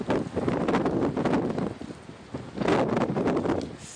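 Wind buffeting a handheld phone's microphone in loud, rough gusts, heaviest through the first two seconds and again about three seconds in.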